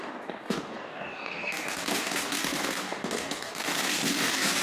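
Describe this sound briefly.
Consumer fireworks going off in a dense, continuous crackle of firecracker pops and bursts.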